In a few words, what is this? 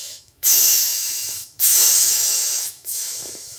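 breathing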